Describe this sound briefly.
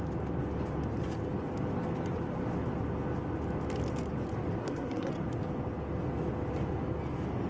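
Airbus A320 cabin noise in flight: a steady jet engine and airflow drone with a held whine.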